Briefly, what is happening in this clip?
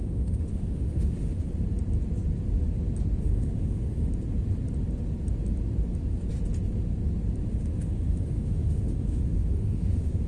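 Steady low rumble of a jet airliner's engines and rushing air, heard inside the passenger cabin during the descent, with a faint steady hum in it.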